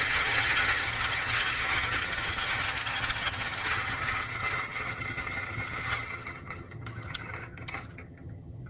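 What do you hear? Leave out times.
Small diecast metal model cars being handled: scattered light clicks and taps of their metal and plastic parts.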